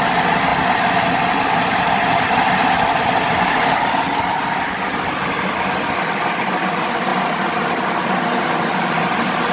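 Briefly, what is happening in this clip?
18-inch, 750-watt, 1400 rpm axial fan running at speed: a steady rush of air with a hum from the blades.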